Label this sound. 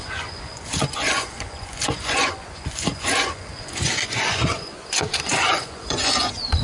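sizzling food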